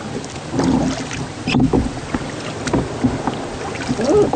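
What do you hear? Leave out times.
Kayak paddle strokes in calm water: the blades dip and splash on alternate sides, with water dripping off them and an occasional light knock. The strokes come irregularly.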